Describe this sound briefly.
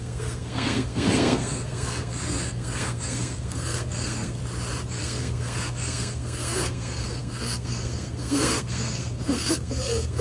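Pet monkey sucking and snuffling at a person's fingers.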